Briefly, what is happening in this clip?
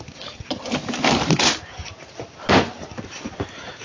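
Cardboard suit boxes being handled and set down on a shop counter.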